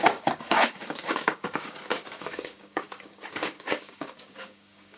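A plastic bowl being slid into its cardboard box and the box closed by hand: a quick run of scrapes, rustles and light knocks of plastic against cardboard, dying away about a second before the end.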